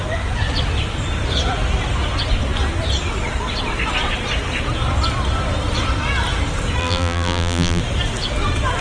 Vilnius, Lithuania, Bernardinai garden, kids
Evening at Bernardinai garden, near kids place
Vilniaus miesto savivaldybė, Vilniaus apskritis, Lietuva, 28 May 2021